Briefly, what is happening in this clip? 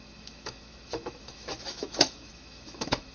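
Plastic fence-charger case being handled and pressed together, giving a run of irregular clicks and knocks.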